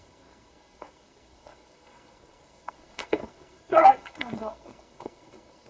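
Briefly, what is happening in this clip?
A handful of diatomaceous earth powder thrown up at a wasp nest.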